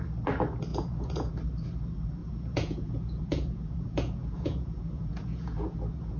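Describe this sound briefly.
Unhurried typing on a computer keyboard: scattered key clicks, one to a few at a time with pauses between, over a steady low hum.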